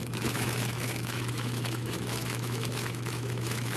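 Clear plastic packaging crinkling loudly as it is handled close to the microphone: a dense run of crackles that starts just after the beginning.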